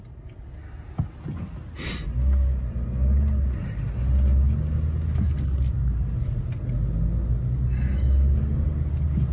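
Car engine and tyre rumble heard from inside the cabin while driving. The low rumble grows louder about two seconds in, with a sharp click shortly before.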